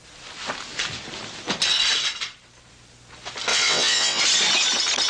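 Glass breaking and objects clattering as they are swept off a table: a short crash about one and a half seconds in, then a longer, denser crash from a little past halfway that keeps going.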